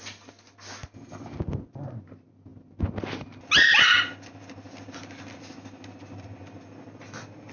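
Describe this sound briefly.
A Kerry blue terrier and a chihuahua play-fighting on a tiled floor: scuffling with many short clicks.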